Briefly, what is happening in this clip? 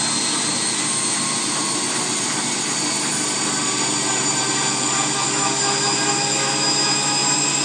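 Bosch WFF2000 front-loading washing machine in its final spin.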